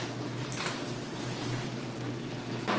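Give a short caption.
Laundry closet cabinet doors opened and clothes handled at a stacked front-loading dryer and plastic laundry basket: scattered knocks, thumps and rustles over a steady low hum.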